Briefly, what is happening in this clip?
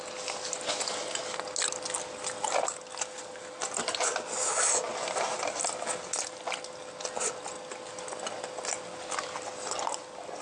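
A person biting and chewing pizza, with frequent short crackles and smacks of mouth and food, over a steady hum.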